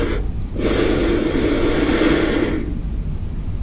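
A person breathing deeply close to the microphone: a short breath at the start, then a long, soft breath lasting about two seconds.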